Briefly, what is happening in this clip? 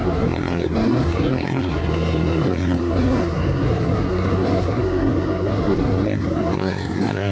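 Dirt bike engine running and revving up and down as it rides a rough dirt trail, its pitch rising and falling again and again.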